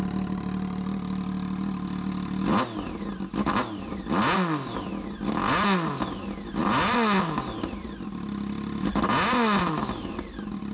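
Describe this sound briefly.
2006 Triumph Daytona 675's 675 cc inline-three running with no rear muffler, factory catalytic converter still fitted.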